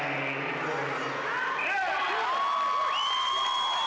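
Rink spectators cheering and shouting over a goal in a youth ice hockey game. A man's voice is heard in the first two seconds, and one long high-pitched note is held through the last second.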